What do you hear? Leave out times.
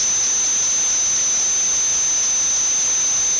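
Steady high-pitched whine over a faint hiss, with no other sound: electrical noise in a sewer inspection camera's recording.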